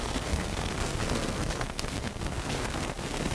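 Mouth sounds of chewing a mouthful of coconut-filled mooncake: soft, wet chewing with many small clicks.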